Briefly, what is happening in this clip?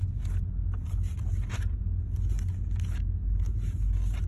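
Paper notebook pages being flipped one after another, a run of quick crisp rustles and flaps, over a steady low rumble.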